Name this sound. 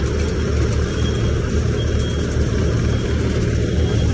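construction machinery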